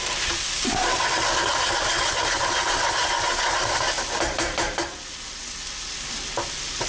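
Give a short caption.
Sisig mixture of chopped pork and liver sizzling in a skillet as it cooks down in vinegar.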